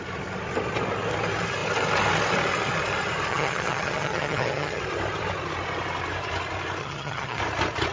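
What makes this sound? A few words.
tractor engine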